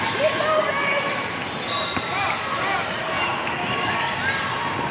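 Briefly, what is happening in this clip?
Basketball being dribbled on a hardwood court, with sneakers giving short high squeaks several times, under the indistinct chatter of many voices in a large hall.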